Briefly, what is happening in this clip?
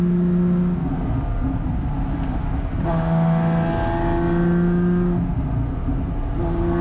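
Porsche Cayman 987.2's flat-six engine, heard from inside the cabin at speed. Its pitch climbs in several long pulls, each broken off by a drop as the car comes off the throttle or changes gear. A steady low road rumble runs underneath.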